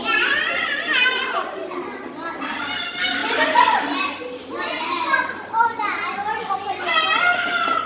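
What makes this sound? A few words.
children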